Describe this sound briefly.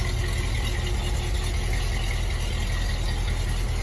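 350 small-block Chevy V8 in a 1949 Chevrolet 3100 pickup idling steadily, with no knocking or other odd noise: the engine is running healthily.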